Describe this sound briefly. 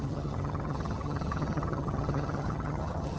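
Large diesel engine running steadily with a low, throbbing hum, the sound of heavy apparatus working at the fire scene.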